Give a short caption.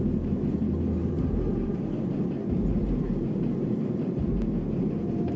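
Jet airliner on its takeoff roll, heard from inside the passenger cabin: a loud, steady low rumble of the engines at takeoff power and the wheels running on the runway.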